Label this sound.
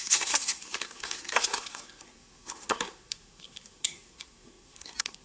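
blister pack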